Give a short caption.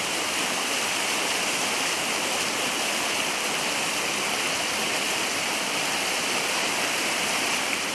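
Swollen river rushing over rocks in rapids: a steady, unbroken wash of white water.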